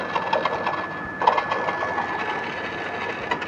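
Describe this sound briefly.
Toy remote-control car's small electric motor and plastic gearbox whirring as its wheels spin in the air.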